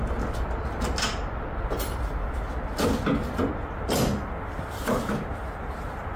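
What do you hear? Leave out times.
Scattered metallic clinks and knocks of tools and parts against a car's front end and radiator support.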